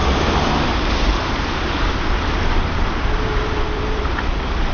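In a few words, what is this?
ambulance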